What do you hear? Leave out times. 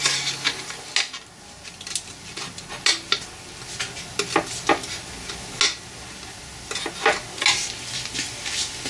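Clicks and small metallic knocks from handling a 120 W halogen floodlight.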